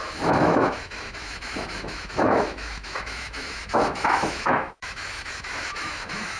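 Air spray gun hissing in five short bursts: one about half a second in, one at about two and a half seconds, then three quick ones around four seconds.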